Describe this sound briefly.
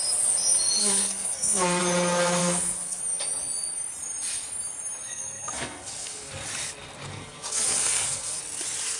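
Peterbilt 520 garbage truck with a McNeilus ZR rear-loader body moving off.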